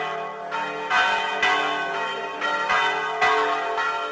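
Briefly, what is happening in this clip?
Church tower bells ringing a continuous peal, strike after strike, their ringing tones overlapping without a pause.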